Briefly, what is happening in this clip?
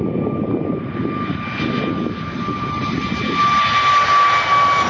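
Boeing 737-8 MAX's CFM LEAP-1B turbofans at takeoff thrust: a steady fan whine over a rumbling jet roar.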